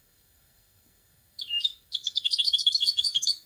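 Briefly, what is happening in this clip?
Goldfinch hybrid (mule) singing.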